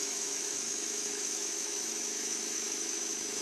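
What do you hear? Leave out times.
Small student-built single-cylinder compressed-air engine running steadily at about 1,385 rpm, fed from a shop-air hose. A strong, even hiss of air sits over a steady mechanical hum, with no change in speed.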